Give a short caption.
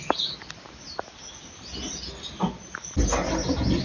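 Gouldian finches giving soft, scattered high chirps, faint.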